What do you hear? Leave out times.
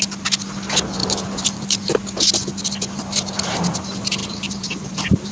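Kitchen knife cutting small chunks off an unpeeled cucumber held in the hand, the pieces dropping into a plastic mini-chopper bowl: a run of light clicks and taps.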